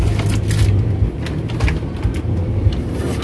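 HO-scale slot cars running on a plastic track: a steady low electric hum with scattered light clicks and clatters.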